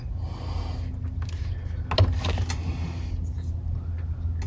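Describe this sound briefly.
A Saginaw power steering pump and hand tools being handled during disassembly: scattered small clicks and brief scrapes.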